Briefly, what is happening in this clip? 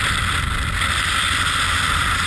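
Wind rushing over the microphone of a moving motorcycle, with the low rumble of the engine underneath.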